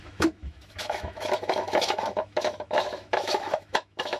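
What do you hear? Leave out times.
Plastic waste-pipe couplings being handled on a workbench: a string of sharp knocks and clicks as the fittings are set down and tapped.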